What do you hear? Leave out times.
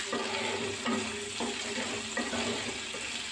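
Onions and green capsicum sizzling in hot oil in a non-stick kadhai.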